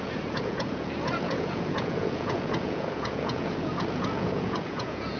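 Engine of a WWII amphibious truck running steadily as it motors past on the river, with regular sharp ticks about four times a second over the engine and the wash.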